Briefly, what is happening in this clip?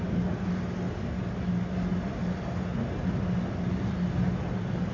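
Steady running noise of an ED4M electric multiple unit heard from inside a passenger car: a low rumble of wheels and running gear on the rails.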